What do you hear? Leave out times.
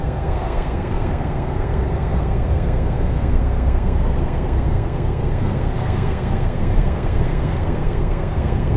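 Mercedes-Benz Antos 1824 lorry running, heard from inside the cab as a steady low rumble.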